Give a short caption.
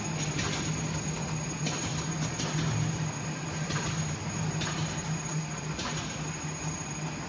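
TPU membrane fabric laminating machine running: a steady motor hum with a thin high whine over it, and frequent irregular clicks and ticks from the rollers and mechanism.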